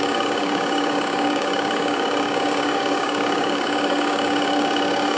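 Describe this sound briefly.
Film projector running.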